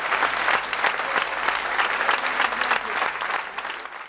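Audience applauding in a theatre hall, a dense steady clapping that fades out near the end.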